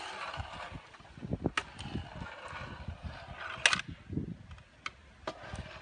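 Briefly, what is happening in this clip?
Stunt scooter wheels rolling on concrete skatepark ramps, the rolling rising and fading as the rider goes up and down. Several sharp clacks of the scooter landing or slapping the concrete break it up.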